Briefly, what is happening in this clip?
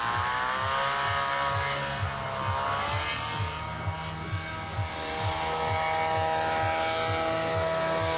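Paramotor engine and propeller running hard at full power for takeoff.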